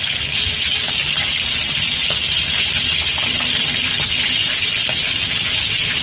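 A pan of meat cooking on a portable gas stove, with a steady hiss from the frying and the burner. Faint light ticks from a spoon stirring in the pan come now and then.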